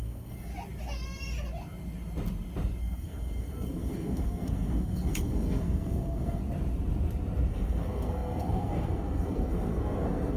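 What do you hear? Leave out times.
Keikyu 1000 series electric train, with its Toyo Denki IGBT VVVF drive, running and heard from inside the front cab: a steady rumble of wheels on rail.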